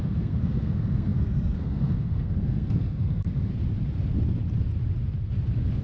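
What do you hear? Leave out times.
Wind buffeting the microphone on an exposed mountain top: a loud, continuous low rumble that rises and falls in gusts.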